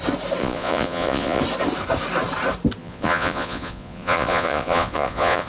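Fingers and fingernail rubbing and scraping through wet acrylic paint on canvas: faint strokes, a lull about halfway, then more strokes near the end.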